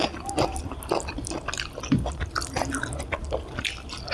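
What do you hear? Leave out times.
Close-miked chewing and wet mouth sounds while eating rice and squid roast by hand, mixed with the soft squish of fingers working rice on the plate.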